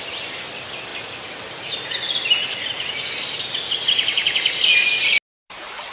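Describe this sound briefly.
Birds chirping and singing in repeated trilled and falling phrases over a steady rushing background.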